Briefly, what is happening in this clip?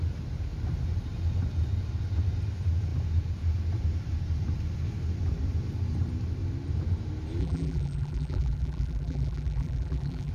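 Steady low rumble of road and engine noise inside a car cabin.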